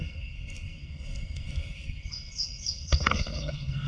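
A bird calling a quick run of about five high, falling notes, over a low steady rumble, with a single sharp knock just after the calls begin.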